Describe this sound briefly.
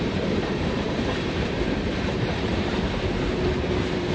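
Tank cars of a Union Pacific manifest freight train rolling past close by: a loud, steady din of steel wheels on rail.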